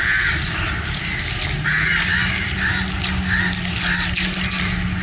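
Crows cawing repeatedly, a short harsh call every half second to a second.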